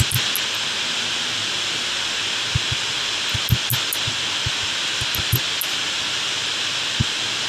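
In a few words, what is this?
keyboard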